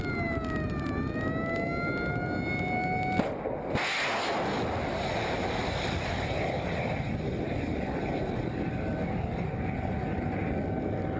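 Loud steady roar of a cruise missile launch from a warship. A whining tone dips and climbs in pitch and breaks off about three and a half seconds in, where a sudden burst of hiss comes in before the roar carries on.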